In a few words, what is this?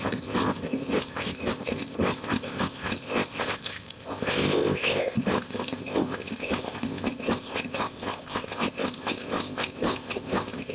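chewing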